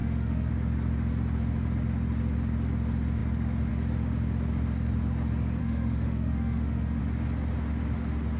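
Old pickup truck heard from inside its cab while driving: a loud, steady low drone of engine and road noise.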